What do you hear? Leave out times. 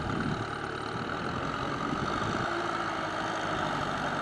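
Kubota M6040 tractor's diesel engine working under load as it pulls a rotary tiller through a muddy rice paddy, its pitch dipping and recovering as the load changes.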